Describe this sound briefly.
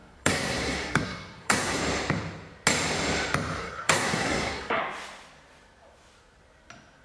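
Hammer blows on a steel drift set on a BMW E39 rear wheel hub and bearing, each metal strike ringing briefly. A few scattered blows come first.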